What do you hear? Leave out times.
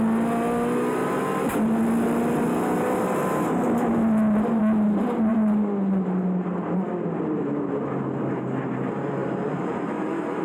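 Turbocharged K24 four-cylinder of a time-attack Honda EG Civic at full throttle, heard from inside the cockpit, its note climbing and dropping with each gear on the sequential gearbox.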